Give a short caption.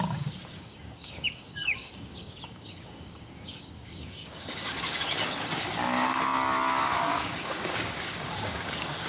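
African buffalo bellowing.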